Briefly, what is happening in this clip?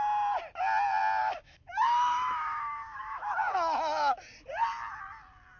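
A man wailing in despair in about five long, high, drawn-out cries.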